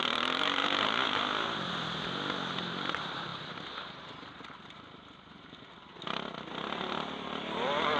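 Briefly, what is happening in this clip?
Motocross bike engine heard from a helmet-mounted camera, revving hard in surges as the rider opens the throttle and easing off between them, with wind noise on the microphone.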